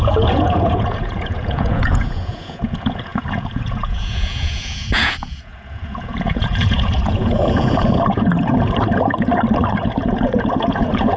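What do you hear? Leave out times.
Scuba diver breathing through a regulator underwater.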